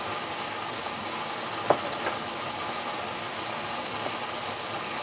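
Thick curry sauce sizzling and bubbling steadily in a frying pan, with one sharp click about two seconds in.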